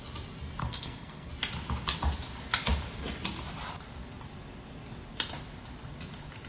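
Typing on a computer keyboard: a quick, irregular run of keystrokes, busiest in the first half, then scattered keys later.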